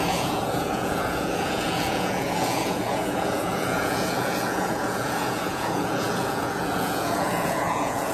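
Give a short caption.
Handheld propane torch burning with a steady hiss as its flame sears the outside of a beef roast in a cast-iron skillet.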